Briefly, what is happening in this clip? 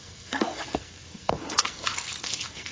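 Liquid trickling and sloshing with many small wet clicks and splatters, as pomegranate seeds and water are handled.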